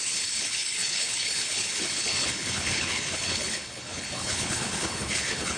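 Covered hopper cars of a freight train rolling past at close range: a continuous rumble and clatter of steel wheels on the rails, growing heavier about two seconds in.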